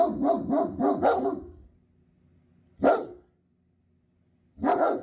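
German Shepherds alert-barking out the window at a delivery man. A fast string of barks comes first, then one loud single bark about two and a half seconds in, then a few more barks near the end.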